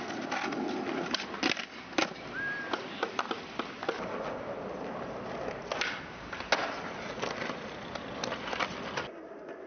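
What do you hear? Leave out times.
Skateboard wheels rolling on concrete and paving, broken by many sharp cracks and clacks of the board popping off the ground and landing.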